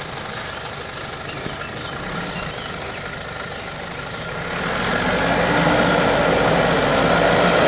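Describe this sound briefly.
Nissan Patrol 4x4's engine running at low speed as it crawls along a rutted dirt track.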